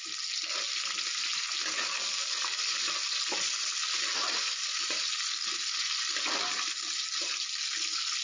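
Onions, peanuts and green chillies sizzling in hot oil in an aluminium pressure cooker, a steady hiss, while a steel spatula stirs them with irregular scrapes against the pot.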